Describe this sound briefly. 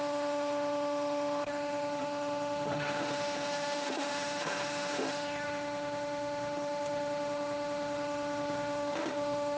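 Wood being brushed and handled on a workbench over a steady machine hum, with three bursts of scraping.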